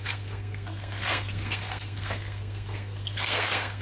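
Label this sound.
plastic bag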